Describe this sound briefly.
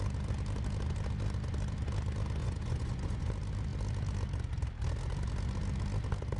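Rolls-Royce Griffon 58 V12 aero engine (36.7 litre) running on its test trailer with the propeller turning: a loud, steady, deep engine note with a fast even firing pulse.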